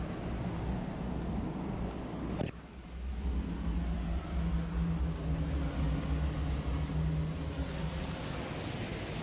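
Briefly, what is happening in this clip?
Waterfall pouring into a rock pool, heard from inside a rock hollow beside it: a steady rushing with a deep rumble.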